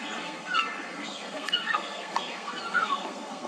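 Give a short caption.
Many wild birds calling together, a busy stream of short falling notes overlapping one another.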